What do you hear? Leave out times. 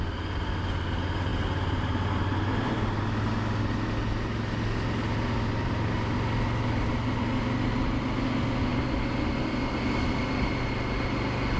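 Motorcycle engine running steadily at road speed, heard from the bike with a steady rush of road and wind noise.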